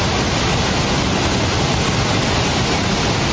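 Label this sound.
creek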